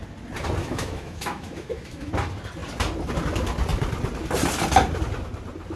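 Racing pigeons cooing in a loft, with sharp clicks and wing flaps as birds take off and land on the wooden perches, and a louder rush of wingbeats about four and a half seconds in.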